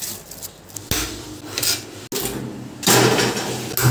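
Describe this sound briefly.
Home kitchen cooking sounds: a run of short knocks and clatters of utensils and containers.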